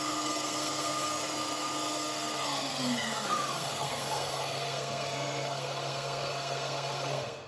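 Spinogy X22 CNC router spindle running free with a steady high whine, then spinning down from about three seconds in, its tones falling in pitch. A steady low hum and rushing noise carries on after it and cuts off abruptly near the end.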